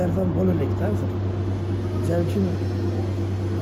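A man talking over a steady low hum.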